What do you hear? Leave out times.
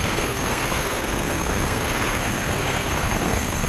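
Steady industrial machine noise: a constant loud hiss with several high, steady whining tones above it.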